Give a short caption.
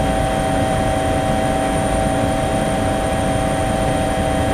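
Steady drone of an aircraft's engines heard from on board, several steady tones held over an even rushing noise.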